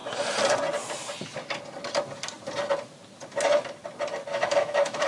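Electrical wires being handled, twisted together and folded into a metal breaker panel: a run of small clicks, scrapes and rustles, over a steady hum.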